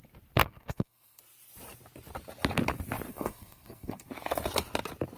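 Handling noise from a phone being taken down and moved to another mount: fingers rubbing and tapping on the phone, with a series of sharp knocks and clicks and a brief drop-out about a second in.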